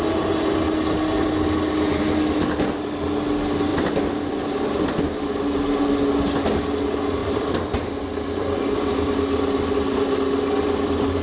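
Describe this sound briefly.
Go-kart driving, its motor running with a steady humming tone that shifts slowly in pitch as the speed changes, over a constant low rumble of the wheels rolling on the floor.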